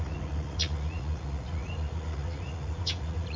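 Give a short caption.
Small songbirds calling: a few short rising chirps.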